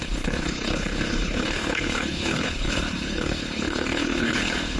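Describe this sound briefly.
A 2015 KTM 450 XC-F dirt bike's single-cylinder four-stroke engine revving up and down with the throttle as it is ridden along a dirt trail, with rattling from the bike.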